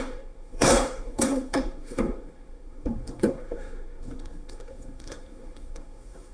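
Sheet-metal lid of a rack-mount battery case set down onto the steel case: a loud clank about half a second in, then several lighter knocks and taps as it is shifted and seated, fading to faint small ticks.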